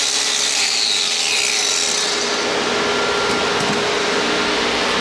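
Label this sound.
grinder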